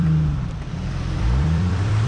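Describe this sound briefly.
Off-road Jeep's engine running at low speed, revved several times; each rev rises and falls back in pitch.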